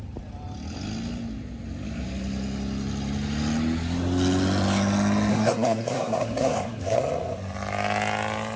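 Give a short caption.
Engines of lowered, modified classic Japanese cars revved repeatedly as the cars pull away one after another, the pitch climbing and falling through several revs, with a few steadier stretches between them.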